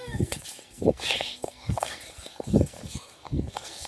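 A child's brief high voice at the start, then irregular dull thumps and handling knocks as children bounce on a garden trampoline.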